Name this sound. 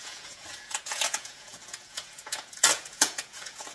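plastic bag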